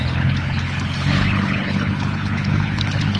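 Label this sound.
engine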